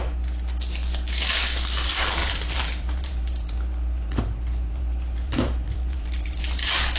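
Foil trading-card pack wrapper torn open and crinkled by hand, in two bouts, about one and a half seconds in and again about six and a half seconds in, with a couple of light clicks between. A steady low hum runs underneath.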